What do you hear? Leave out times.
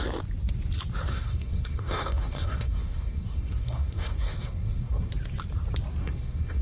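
A person eating soup.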